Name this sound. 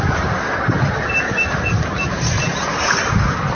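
bird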